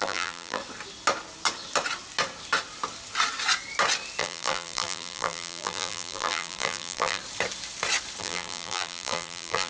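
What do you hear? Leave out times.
Minced garlic sizzling in hot oil in a steel wok.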